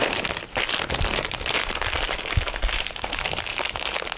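Plastic bag of corn crinkling and rustling as it is handled and folded closed, with a couple of dull bumps.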